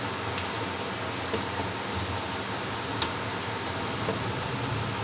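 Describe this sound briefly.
Wheat-flour dough being kneaded by hand in a steel bowl: a few light clicks and knocks against the bowl over a steady background hiss.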